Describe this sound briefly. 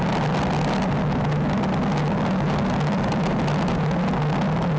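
Triumph Trophy 1215 motorcycle riding at motorway speed, picked up by its dash cam: steady wind and road noise with a humming engine note that shifts slightly in pitch.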